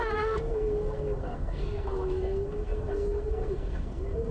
Unnamed Road, Louth, UK - grey seals soundscape ...
grey seal soundscape ... mainly females and pups ... parabolic ... bird calls from ... mipit ... skylark ... pied wagtail ... curlew ... crow ... all sorts of background noise ...
East Midlands, England, United Kingdom